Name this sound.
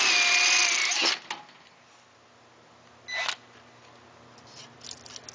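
cordless drill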